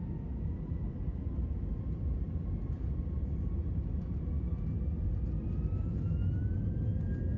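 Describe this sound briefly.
Airbus A320's IAE V2500 jet engines heard from inside the cabin, spooling up from a steady drone to takeoff thrust.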